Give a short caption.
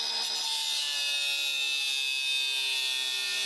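Angle grinder running at full speed with its wheel put to a seized shaft coupling.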